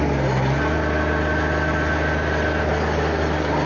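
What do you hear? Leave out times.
Ditch Witch SK752 mini skid steer's engine running under load, driving an Erskine stump grinder's cutter wheel through a live oak stump.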